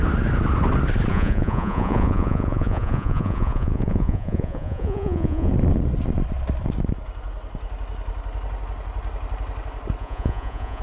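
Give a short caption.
Motorcycle engine and wind noise while riding, the engine note rising and falling.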